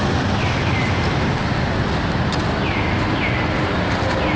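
Four short, high-pitched animal calls at irregular intervals, each sliding down in pitch, over a steady outdoor background hiss.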